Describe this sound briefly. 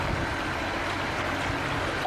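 Water rippling and splashing around a moving kayak.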